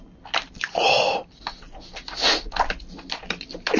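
Close-miked wet chewing of soft cooked crayfish meat: a string of short moist clicks and lip smacks from the mouth.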